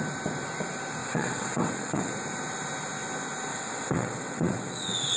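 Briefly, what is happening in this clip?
Distant aerial firework shells bursting: some two dozen booms at uneven intervals, each with a short echoing tail.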